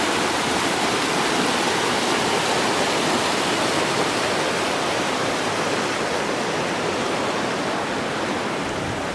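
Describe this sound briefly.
A river rushing over shallow, rocky rapids.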